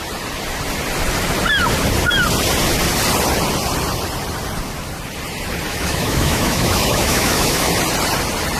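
Wind rushing over the microphone, swelling and easing, with two short falling bird calls a little over a second in and again about half a second later.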